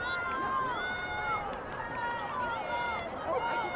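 Several high girls' voices calling and shouting across an outdoor field at once, long held and falling calls overlapping, with no words made out.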